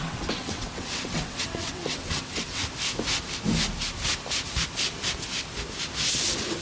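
Hands rubbing in quick, regular massage strokes over hair or skin: a faint swishing at about three to four strokes a second, with one longer swish about six seconds in.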